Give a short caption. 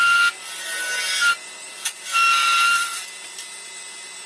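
A turning tool cutting the stem of a spalted beech goblet spinning on a Nova wood lathe.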